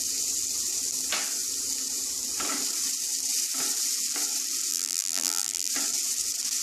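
Chopped vegetables (onion, carrot, beans, peas and green capsicum) sizzling steadily in oil in a non-stick frying pan. From about one and a half seconds in, a wooden spatula scrapes and knocks against the pan several times as they are stirred.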